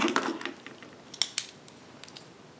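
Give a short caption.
Erasable gel pen writing on lined paper, short scratchy strokes, with pen handling clicks.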